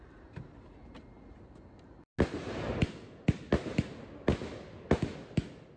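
Fireworks going off: a quick run of about ten sharp bangs over roughly four seconds, each dying away briefly, beginning suddenly about two seconds in after a quiet start.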